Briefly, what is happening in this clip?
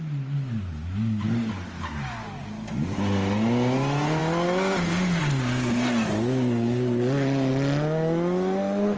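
Renault Clio RS N3 rally cars' naturally aspirated four-cylinder engines revving hard, with repeated throttle lifts and gear changes as they drive past.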